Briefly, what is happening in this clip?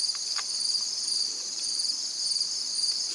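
Steady, high-pitched chorus of insects, finely pulsing without a break.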